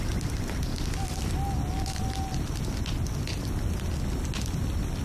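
Campfire burning: a steady low rush with scattered sharp crackles and pops from the burning wood.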